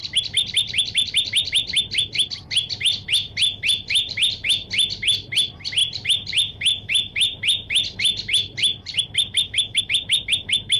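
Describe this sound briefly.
Prenjak lumut singing.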